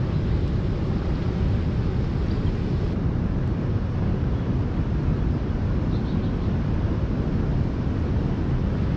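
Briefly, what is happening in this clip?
Steady rushing of a shallow river over stones, with white water spilling over a weir. The tone of the rush shifts abruptly a few times.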